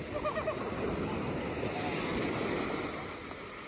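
Small waves washing against a stony shore, the wash swelling a little past the middle.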